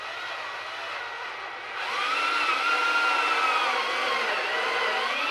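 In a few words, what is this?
cordless drill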